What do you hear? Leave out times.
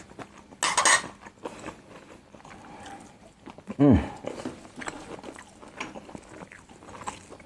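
Close-up chewing and mouth noises of a man eating stir-fried angled luffa with egg.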